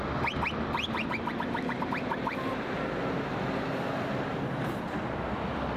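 Scania R520 box truck's V8 diesel engine running as the truck drives past, a steady low hum with road noise. A quick series of about a dozen short rising chirps is heard from about half a second to two and a half seconds in.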